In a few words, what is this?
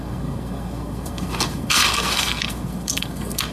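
rustling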